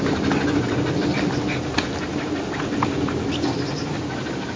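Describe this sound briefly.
A dog panting quietly, with light scuffling and small clicks from two dogs playing on sofa cushions.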